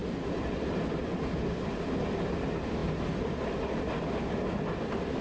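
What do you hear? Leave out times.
Steady rumble and clatter of a vintage wooden-bodied passenger carriage running along the rails, heard from inside the compartment.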